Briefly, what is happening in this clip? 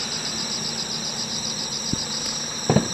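Insects chirring steadily in a high, pulsing rhythm throughout.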